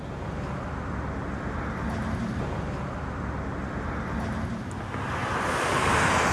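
Wind rushing over the microphone, with the hiss of a vehicle passing on the road swelling and fading near the end.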